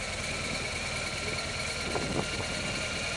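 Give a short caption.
Motorcycle engine idling steadily.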